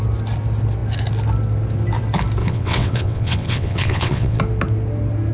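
A kitchen knife cuts into a whole blackthroat seaperch (nodoguro) on a wooden cutting board, making a run of sharp cracks and clicks as the blade works through the fish's bones. The loudest crack comes about two and a half seconds in.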